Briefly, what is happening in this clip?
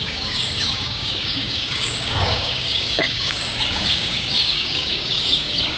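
Birds calling steadily in the background, a dense high chirping chorus, with a few faint knocks.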